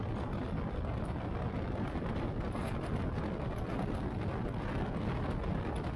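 Motorcycle riding along: a steady rush of wind and engine noise, heaviest in the low end, holding even without rising or falling.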